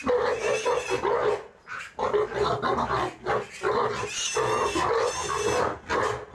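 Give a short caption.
Piglets squealing loudly and repeatedly in distress as they are picked up and carried by hand into the pen.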